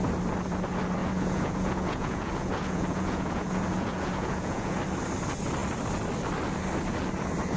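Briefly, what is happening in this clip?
Wind rushing over the microphone together with the road and engine noise of a bus travelling at highway speed. A steady low drone runs under it through most of the stretch.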